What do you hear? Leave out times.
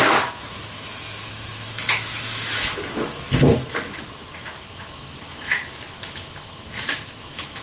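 Hands working tape onto a foam RC-plane wing.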